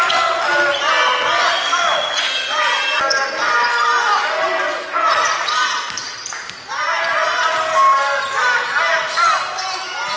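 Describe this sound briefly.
Live basketball game sound in a large indoor hall: a ball bouncing on the hardwood court amid voices echoing in the hall.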